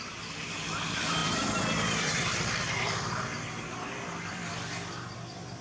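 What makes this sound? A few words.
motor vehicle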